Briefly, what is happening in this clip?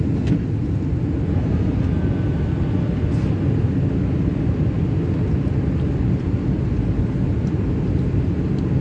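Steady low rumble of jet engines and airflow inside the cabin of a Boeing 737 airliner in flight.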